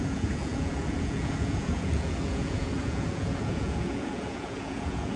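Street traffic: a steady low rumble of passing vehicle engines and tyres.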